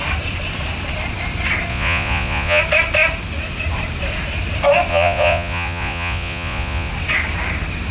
青蛙ㄚ 婆的家, Puli Township - Frog calls
Frog calls
Binaural recordings
Sony PCM D100+ Soundman OKM II